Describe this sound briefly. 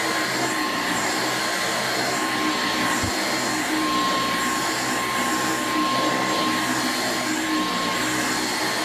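Dyson V6 Absolute cordless stick vacuum running continuously with its main motorised powerhead, pushed over a hard floor and onto kitchen carpet mats. The rush of airflow carries a steady high motor whine.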